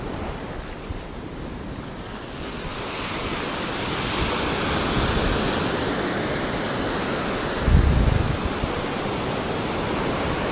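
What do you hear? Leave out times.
Surf breaking on a sandy beach, a steady wash that swells and fades. Wind buffets the microphone in low rumbles.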